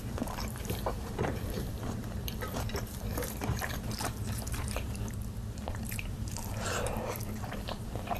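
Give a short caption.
Close-miked eating sounds: chewing and biting into butter chicken, fried rice and fried chicken eaten by hand, with many short wet clicks and some crunchy bites throughout.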